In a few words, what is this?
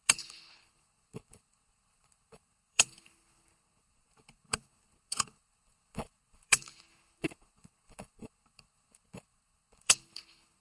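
air rifle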